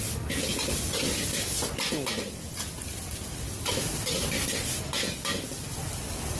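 Metal spatula clanking and scraping against a wok as food is stir-fried, with steady sizzling underneath. The sharp clanks come irregularly throughout, in small clusters.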